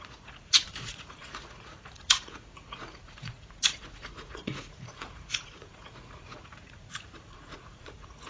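Close-miked chewing of a mouthful of lettuce salad, with a sharp mouth click or crunch about every second and a half.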